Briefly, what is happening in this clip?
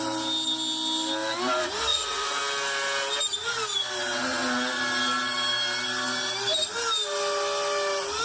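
Makita trim router on a benchtop CNC machine cutting a deep pocket in wood with a large roughing bit.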